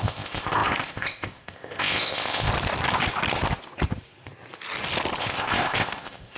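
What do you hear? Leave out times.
Pages of a thick softcover textbook being riffled and flipped fast by hand.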